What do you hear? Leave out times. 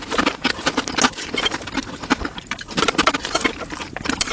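Close-miked eating sounds played fast: a spoon working through chocolate cake soaked in melted chocolate ice cream in a glass bowl, with rapid scraping, slurping and chewing running together, dense and loud.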